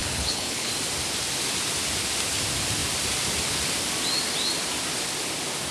Hill Side, Lancaster, UK - Lancaster Priory Churchyard
An early morning meditation in the grounds of Lancaster Priory. Recorded with the coincident pair of built-in microphones on a Tascam DR-40 (with windshield on and 75Hz low cut).